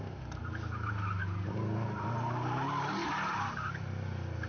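2006 Subaru WRX STi's turbocharged flat-four engine revving hard, its pitch rising and falling as the car is driven at speed, with tires squealing through the turns, loudest about three seconds in.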